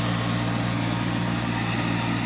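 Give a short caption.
Kubota four-wheel-drive mini tractor's small diesel engine running steadily under load as it drives a rotavator through a flooded paddy. The engine grows gradually fainter as the tractor moves away.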